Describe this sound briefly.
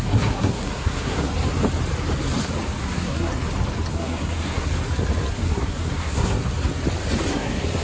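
A small boat under way through choppy water: a steady low engine hum under the rush and splash of waves, with wind buffeting the microphone.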